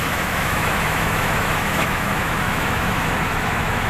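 Steady engine drone and road noise of a vehicle travelling along an expressway, heard from inside the vehicle.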